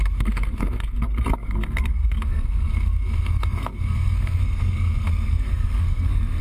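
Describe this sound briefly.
Wind buffeting the microphone of a camera on a hang glider's control frame: a loud, steady low rumble.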